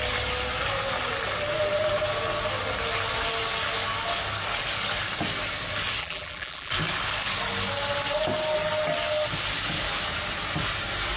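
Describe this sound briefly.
Boneless chicken pieces frying in hot oil in a wok, a steady sizzle, with a wooden spoon stirring and tapping against the pan.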